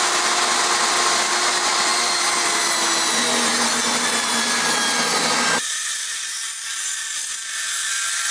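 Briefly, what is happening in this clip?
Table saw ripping a log lengthwise, the blade and motor running hard with the pitch sagging under load and recovering again and again.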